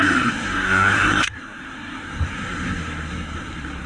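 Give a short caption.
ATV engine revving hard while riding over leaves.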